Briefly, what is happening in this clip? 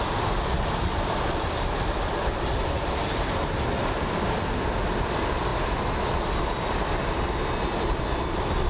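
Boeing 747-8F's GEnx turbofan engines running at low power as the freighter moves slowly past on the ground: a steady jet roar.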